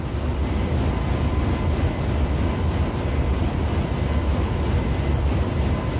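Steady, loud low machinery rumble of a ship's engine room, with a faint regular high ticking on top.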